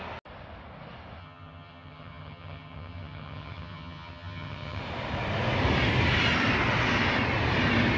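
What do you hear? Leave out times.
Trains passing on an electrified main line: a freight train's wagons rumbling away and fading.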